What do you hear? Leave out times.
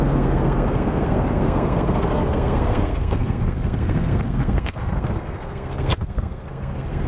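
Helicopter running steadily.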